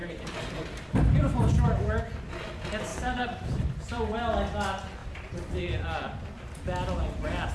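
Indistinct speech in a hall, with one loud, deep thud about half a second in.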